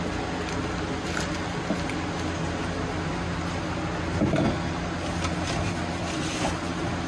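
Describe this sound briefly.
Plastic zip-top bag rustling softly, with light taps as raw chicken wing pieces are dropped into seasoned flour.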